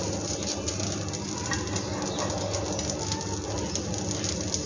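Dosa cooking on a hot tawa, giving a quiet steady sizzle with faint scattered crackles.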